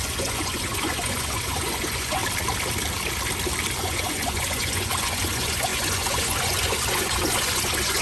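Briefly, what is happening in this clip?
Water from a small garden rock fountain trickling and splashing steadily over the stones.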